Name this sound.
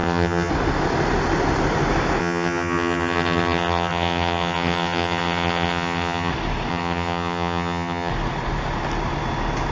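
vehicle engine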